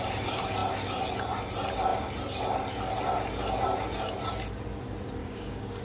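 Wooden spoon stirring and scraping through a thin sauce in a nonstick frying pan, a steady rubbing sound over a faint low hum.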